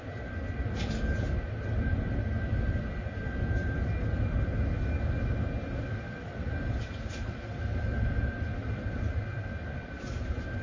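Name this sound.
ship engine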